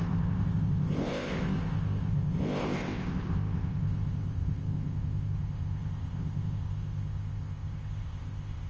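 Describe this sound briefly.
Mopar 440 big-block V8 running in a new camshaft, heard from inside the car's cabin.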